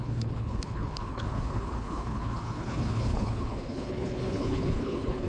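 Steady low road and wind rumble from riding a Phantom Sit and Go C1 electric scooter at low speed, with car traffic running close by.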